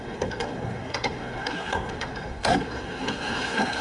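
An ODO 54 chiming clock's brass movement ticking faintly, about three clicks a second. About two-thirds of the way in there is one louder click with a short ring, and near the end the chime train starts to run and lifts the hammers.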